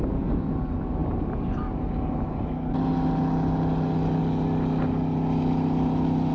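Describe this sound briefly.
Speedboat engine running at speed across the water.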